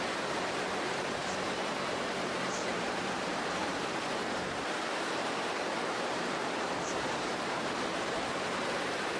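Large cow-shed cooling fans running: a steady, even rushing of air with a low motor hum underneath.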